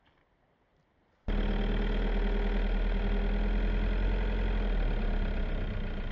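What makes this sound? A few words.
vehicle engine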